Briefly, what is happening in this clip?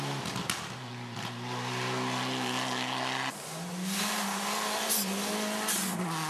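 Rally car engines at full throttle, the engine note climbing and dropping sharply again and again as the cars shift gears on a snowy special stage.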